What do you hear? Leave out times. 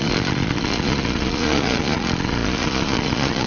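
Vintage McCulloch bow saw's two-stroke engine running at speed.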